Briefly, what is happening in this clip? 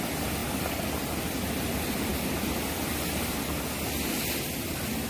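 Sea surf breaking and washing over a rocky shore.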